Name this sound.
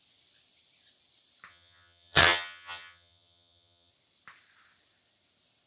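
rifle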